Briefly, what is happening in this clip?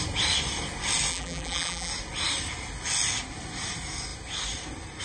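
Merchant Navy class steam locomotive British India Line and its train going by at close range.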